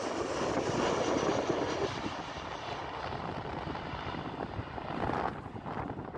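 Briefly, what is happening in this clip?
Boeing 737 twin-jet on final approach passing low overhead, its engines making a broad jet noise.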